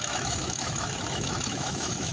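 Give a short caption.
Class 37 diesel locomotive working hard under load, its engine thrash heard steadily from the train behind it as it runs along the line.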